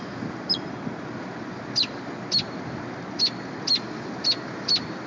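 A small songbird perched atop a street-light pole singing a series of short, sharp, high notes, each slurring downward, repeated roughly twice a second. After the first two notes there is a pause of about a second, and the last note is lower.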